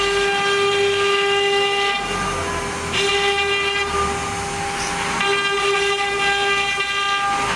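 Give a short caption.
STM1325 wood CNC router's 3 kW spindle running with a steady high whine while its bit cuts into a wooden board. A rougher cutting noise swells up a few times.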